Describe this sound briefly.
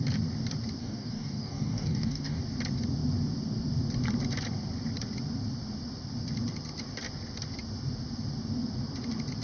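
Steady outdoor background noise: a low rumble with a constant high-pitched hum above it and scattered faint clicks.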